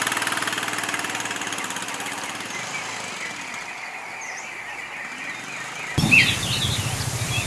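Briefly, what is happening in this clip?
A motor engine passing by.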